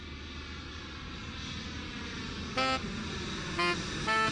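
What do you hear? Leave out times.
Jet airliner's engines at takeoff power: a steady roar with a faint whine slowly falling in pitch, growing louder.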